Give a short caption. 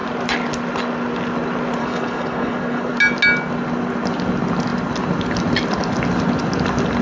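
Tomato-vegetable sauce simmering in a pot.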